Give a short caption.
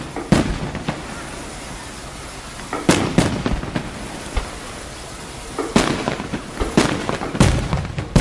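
Aerial firework shells bursting, a string of sharp bangs each with an echoing tail.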